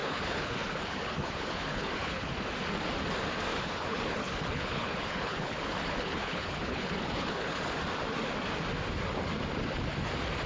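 Wind buffeting the microphone over the steady rush of water along a sailboat's hull as it sails, a continuous noise that swells and eases slightly.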